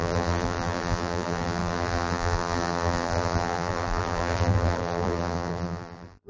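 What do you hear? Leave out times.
Surf washing and breaking over the jetty rocks, with wind buffeting the microphone.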